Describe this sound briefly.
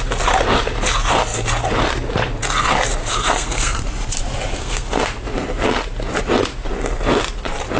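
A mouthful of crushed ice being bitten and chewed close to the microphone: a dense, irregular run of crisp crunches and crackles.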